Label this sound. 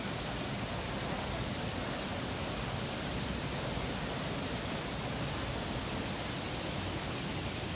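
waterfall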